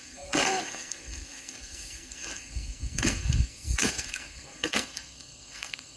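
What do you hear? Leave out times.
Chopping.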